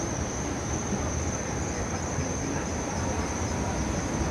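Night insects chirring in a steady high-pitched chorus over a low, steady rumble.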